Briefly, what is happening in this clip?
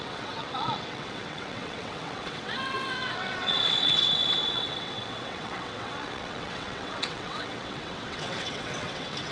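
Football match on the pitch.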